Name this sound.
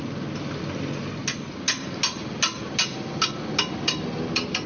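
hammer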